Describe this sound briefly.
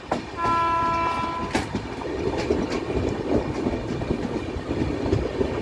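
A fast passenger train's wheels clattering over the rail joints, with a rush of wind and track noise heard from its open doorway, loudest while it passes another train on the next track.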